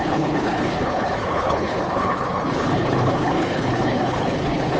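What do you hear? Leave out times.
Go-kart engine running under throttle as the kart laps the track.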